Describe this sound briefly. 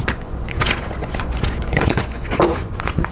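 A deck of tarot cards being shuffled and handled.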